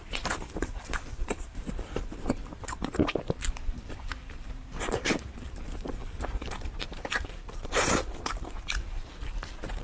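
Close-miked eating sounds: a soft cream-filled bun being bitten and chewed, with many small wet mouth clicks and smacks and a few louder bites.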